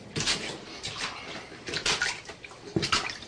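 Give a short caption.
Water draining in the sewer line after the hose is shut off.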